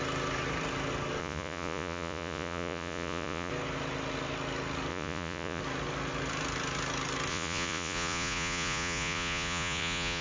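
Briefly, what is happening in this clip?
Small gas snowblower engine running steadily while it clears and throws snow.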